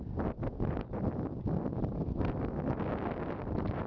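Wind buffeting the camera's microphone: a loud, low rumble that rises and falls in gusts.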